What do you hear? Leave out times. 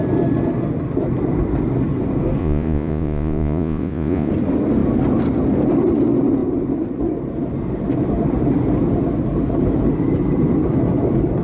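Miniature railway train running steadily along its track, with a continuous rumble of wheels on rail heard from a passenger car riding on the train.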